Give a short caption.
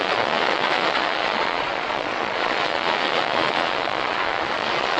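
Small waves washing onto a shore.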